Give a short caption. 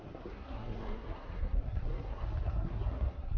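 Small waves washing onto a shingle beach.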